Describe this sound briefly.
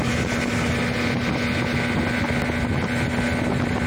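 Twin Yamaha 85 hp outboard motors running steadily at speed, a constant drone with a steady hum, mixed with wind on the microphone.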